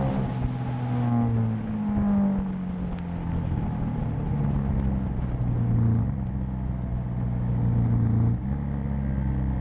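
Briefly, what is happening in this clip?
KTM 1290 Super Adventure S's V-twin engine running at track speed, its note rising and falling with throttle and gear changes, over steady wind rush.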